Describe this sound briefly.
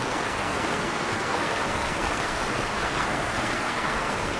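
River water flowing: a steady, even rushing.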